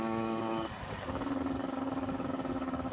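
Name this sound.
motorcycle engine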